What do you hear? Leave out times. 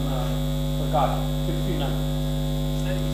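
Steady electrical mains hum on the microphone feed.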